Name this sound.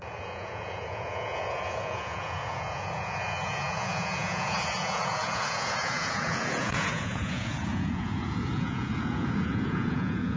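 jet airliner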